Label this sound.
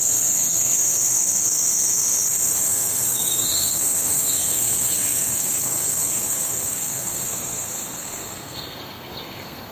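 insects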